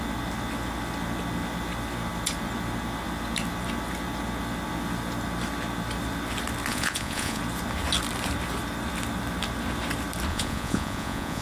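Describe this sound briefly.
Close-up eating sounds: crunching bites and chewing of pizza, heard as scattered crisp clicks in short clusters, over a steady background hum.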